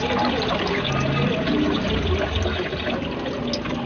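Hot oil sizzling and bubbling steadily around cauliflower fritters deep-frying in a pan, with many small crackles.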